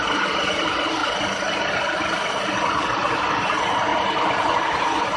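Pulping machine churning bamboo pulp in a paper mill: loud, steady mechanical running noise with a few steady tones over it and no breaks.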